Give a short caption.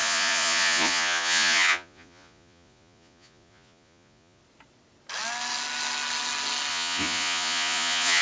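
Small cordless electric screwdriver driving a B&W speaker woofer's mounting screws home. Its motor whines in separate runs.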